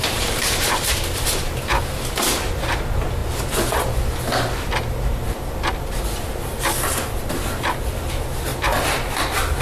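Desk handling sounds: papers rustling as they are shuffled into a desk tray, then a cardboard box being picked up and turned over, a run of short, irregular rustles and light knocks.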